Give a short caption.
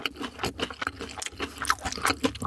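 Crunching and chewing of sauce-glazed fried chicken: irregular crisp crackles from the coating as it is bitten and chewed, with wet, sticky mouth sounds between them.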